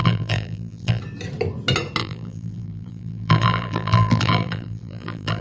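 Cutlery and dishes clinking in irregular clusters of sharp clinks, with short pauses between.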